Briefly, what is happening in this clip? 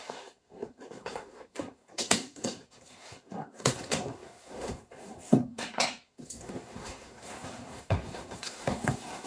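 Cardboard packaging being handled on a wooden desk: the tape on a cardboard shipping box is slit open and the flaps are pulled back, with scattered sharp taps and knocks among rustling.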